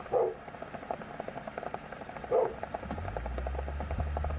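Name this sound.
burning candy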